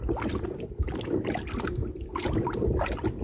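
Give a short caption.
Peeled taro (cocoyam) being washed by hand in a plastic basin of water, with splashing and rubbing and scattered knocks as pieces go into a metal pot.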